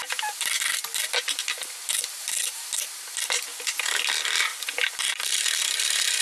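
Wood chisel breaking out and paring the waste from a sawn rebate in a timber door jamb: an irregular run of sharp clicks and cracks, turning about five seconds in to a denser, steadier scraping.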